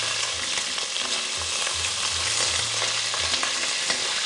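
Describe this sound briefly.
Boiled chicken wings sizzling in shallow hot oil in a stainless steel pot, a steady crackling hiss as the skin sears crisp. Metal tongs turning the wings over give light clicks against the pot.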